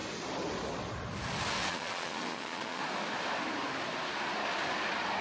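Steady rushing wind noise buffeting the microphone out on the flight deck, with a change in its tone about a second in.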